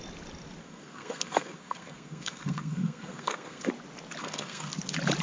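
A hooked trout splashing and thrashing at the surface in shallow water as it is reeled in on a fishing rod: a scatter of short, faint splashes.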